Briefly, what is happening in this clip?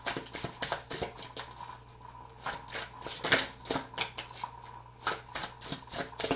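A deck of tarot cards being shuffled by hand: a long run of quick, irregular card flicks and riffles.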